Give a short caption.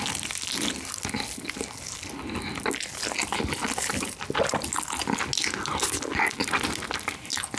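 Close-miked biting and chewing of sauced Korean fried chicken with a thin batter: a continuous run of irregular crunchy, wet clicks from mouth and coating.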